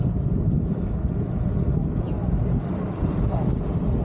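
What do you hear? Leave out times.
Steady low rumble of wind on the microphone and road noise from a ride down a street, with a few faint ticks.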